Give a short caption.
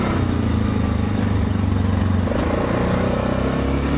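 ATV engine running under way over a gravel road.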